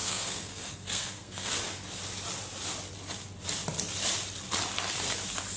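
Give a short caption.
Thin plastic carrier bag rustling and crinkling as hands rummage in it and draw out a small plastic packet.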